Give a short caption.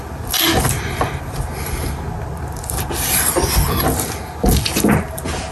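Kitchen knife slicing raw venison into steaks on a wooden butcher's block, heard faintly. Scattered sharp taps come as the blade meets the board, with soft rubbing of the knife through the meat between them.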